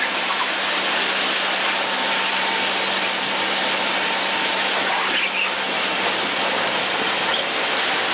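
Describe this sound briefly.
Loram shoulder ballast cleaner at work.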